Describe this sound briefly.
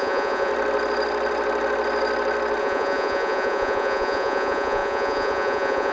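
An 8 mm film projector running: a steady mechanical whirring hum from its motor and film mechanism.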